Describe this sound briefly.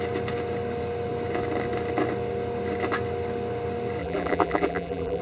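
Pocket knife blade scraping and shaving the rough hand-sawn edge of a polycarbonate tube in short, irregular strokes. Under it runs the steady hum of an electric fan.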